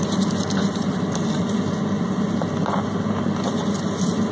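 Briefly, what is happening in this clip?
A few light clicks and scratches as fingers handle a clear plastic cup of rose chafer beetles.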